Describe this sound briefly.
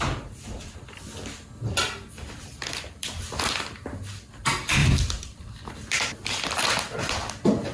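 Packaged goods being handled: irregular crinkling and rustling of plastic wrappers with light knocks as items are set down, in a small room.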